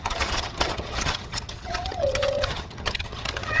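Crinkling and rustling of shiny foil gift wrap being handled, as irregular crackles, with one short high note sliding downward about two seconds in.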